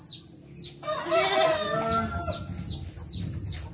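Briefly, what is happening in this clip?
Domestic chickens.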